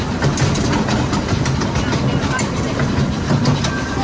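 10¼-inch gauge miniature steam train running along its track: a steady low rumble with irregular clicks and knocks from the wheels on the rails.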